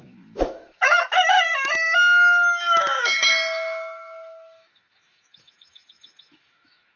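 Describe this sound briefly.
Rooster crowing.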